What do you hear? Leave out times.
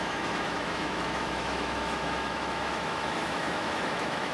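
Heavy diesel engine of a MAN fire-service water tanker running steadily, with a deeper rumble at times.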